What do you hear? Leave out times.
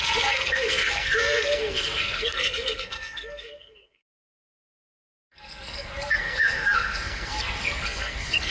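Forest ambience of many birds calling at once, with short arching calls repeated over and over above a dense chorus.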